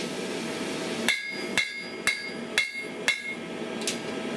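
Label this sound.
hammer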